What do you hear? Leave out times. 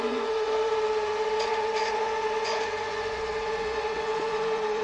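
An office machine's motor running with a steady whine.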